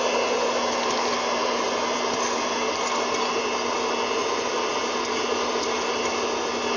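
Proctor-Silex Popcorn Pumper hot-air popcorn popper running: a steady rush from its hot-air blower with a low hum, and a few scattered pops of kernels bursting as the popping gets under way.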